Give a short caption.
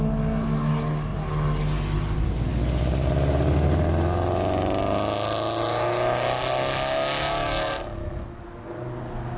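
Cars lapping a race circuit, their engines revving and their pitch rising and falling as they accelerate, brake and pass.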